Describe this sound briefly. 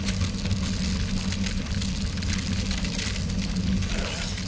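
Wind rushing over a bike-mounted GoPro Session's microphone at about 20 mph, with tyres rolling on a packed gravel road and scattered small crackles and ticks of gravel.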